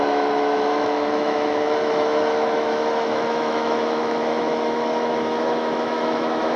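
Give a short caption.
Outboard motor running steadily at wide-open throttle, about 5,300 RPM, its pitch creeping slightly upward. The motor's tilt has just been reset to stop the boat porpoising, and the engine is picking up a few more RPM.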